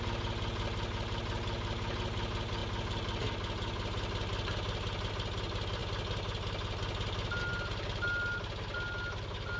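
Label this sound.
forklift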